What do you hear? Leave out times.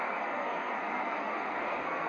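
Shortwave receiver static: a steady hiss from a Tecsun PL-660's speaker tuned in upper sideband to 4577 kHz, with no voice or tone on the frequency now that the numbers transmission has ended.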